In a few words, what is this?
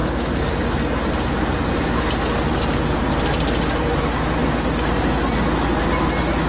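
construction machinery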